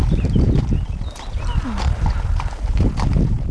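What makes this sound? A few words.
horse hooves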